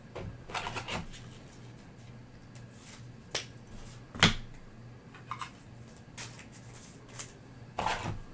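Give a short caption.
Trading cards and their packaging being handled on a table: faint, scattered rustles and light clicks.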